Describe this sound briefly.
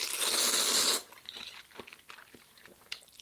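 A person slurping instant ramen noodles off chopsticks.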